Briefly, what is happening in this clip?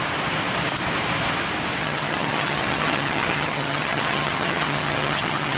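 Heavy storm downpour: a steady, dense patter of rain drops on leaves and a concrete ledge.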